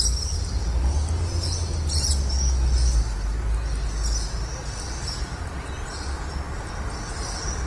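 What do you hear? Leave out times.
Birds chirping at dusk.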